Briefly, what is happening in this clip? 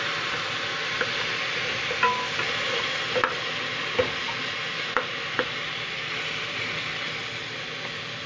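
Pork ribs sizzling as they sear in an aluminium pot with tomatoes and onions, being seared to draw out their juices. A wooden spatula knocks against the pot now and then as the meat is stirred.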